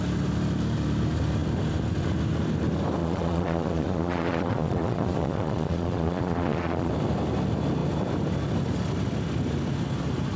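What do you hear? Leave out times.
ATV engine running steadily while the quad bike is ridden.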